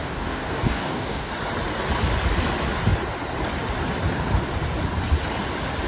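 Choppy sea water washing onto a gravel shore, a steady wash of surf with wind buffeting the microphone in irregular low gusts.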